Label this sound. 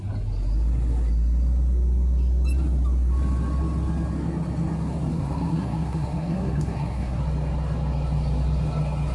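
motor grader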